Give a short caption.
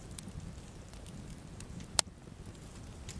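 Wood campfire burning: scattered sharp crackles and pops from the burning split logs over a faint steady hiss.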